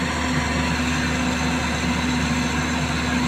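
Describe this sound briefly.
Diesel engines of a JCB tracked excavator and a dumper running steadily.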